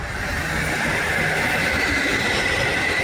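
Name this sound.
passenger train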